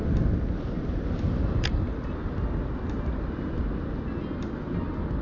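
Wind buffeting the microphone: a steady low rumble, with a few light clicks through it.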